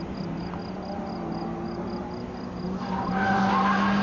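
BMW E46 saloon's engine running hard under load as the car is driven sideways through a cone course, with tyre squeal. About three seconds in, the engine note gets louder and higher tones come in.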